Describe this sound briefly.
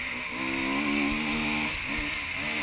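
Honda HM enduro motorcycle engine revving up and falling back over and over as the rider accelerates, shifts and brakes, heard from a helmet camera with a steady rush of wind and rumble.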